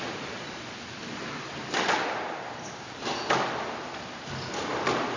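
Squash rally: sharp smacks of racket on ball and of ball on the court walls, a second or so apart, each ringing briefly in the court.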